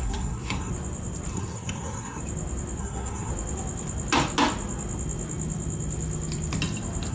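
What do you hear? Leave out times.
Metal serving spoon clinking against a glass bowl and china plates while potato salad is scooped and served: a few scattered light clinks.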